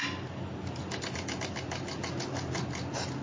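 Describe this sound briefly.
A small engine running steadily at idle, with a quick mechanical ticking over it.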